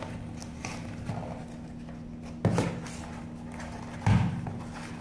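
A small cardboard retail box being handled and opened, its flap pulled back and the contents drawn out: three short knocks and rustles, the loudest about four seconds in, over a faint steady low hum.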